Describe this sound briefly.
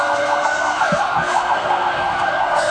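Several emergency vehicle sirens.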